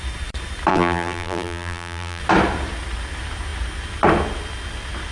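Three sharp wooden knocks, evenly spaced about a second and a half apart, each with a short ring: a walking cane struck down on a wooden stage floor.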